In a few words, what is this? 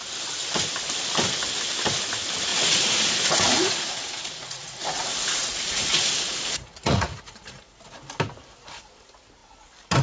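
knocking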